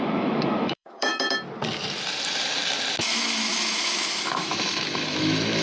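A steady rushing noise that cuts off about a second in, followed by a few quick, ringing metal clinks of cookware and then food sizzling steadily in a pan.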